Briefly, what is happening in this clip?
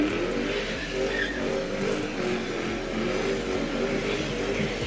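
A car being drifted: its engine revving hard in repeated rises and falls.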